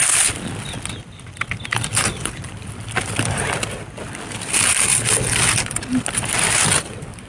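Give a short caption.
Dry fallen leaves crunching and rustling in three bursts, the last as a hand pushes into the leaf litter.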